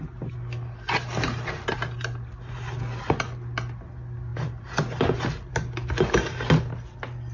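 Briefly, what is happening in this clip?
A table knife scraping and clicking against a metal baking pan as baked kibbeh is loosened from it and moved into a glass baking dish. There are several sharp knocks.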